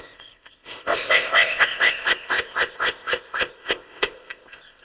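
A person laughing: a long run of quick, high-pitched 'ha-ha' bursts, about six a second, picking up again after a short break about a second in.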